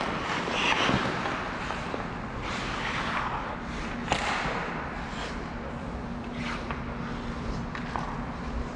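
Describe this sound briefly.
Sounds of a 3v3 game in play: a continuous scraping hiss broken by frequent sharp knocks and clacks, with a faint steady hum at times.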